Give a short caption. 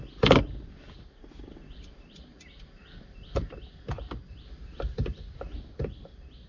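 Plastic console trim and a screwdriver knocking and clicking as a car's centre console is screwed back together.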